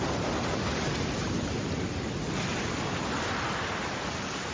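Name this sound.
ocean waves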